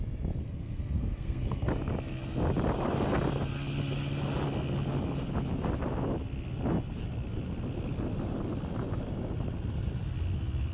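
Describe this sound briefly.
Quad bike (ATV) engine running, heavily buffeted by wind on the microphone.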